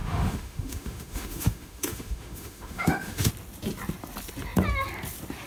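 A person imitating a horse: several sharp clicks for hoofbeats, with short falling vocal squeals like neighs after the louder clicks about two and a half and four and a half seconds in.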